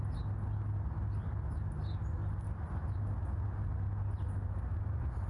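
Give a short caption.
A loud, steady engine drone with a low hum.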